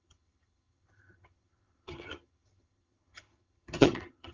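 Hands handling a sinamay hat base and its elastic on a worktable: faint ticks and small rustles, a short rustle about two seconds in, then a louder sharp knock about four seconds in as the base is moved.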